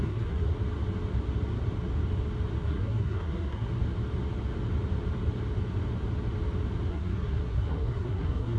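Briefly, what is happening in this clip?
Car engine idling, heard from inside the cabin as a steady low rumble with a constant hum over it.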